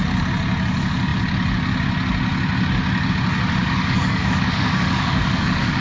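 Fire engine's diesel engine running with a steady low rumble.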